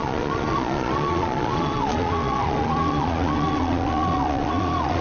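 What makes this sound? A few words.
siren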